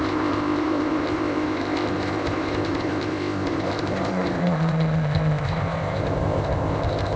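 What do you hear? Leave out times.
BMW K1200S motorcycle's inline four-cylinder engine running under way at a steady cruise.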